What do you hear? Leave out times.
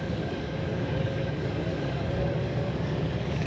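Motorcycle engine running steadily at a slow crawl, heard from on board the bike, a low rumble with a few held tones.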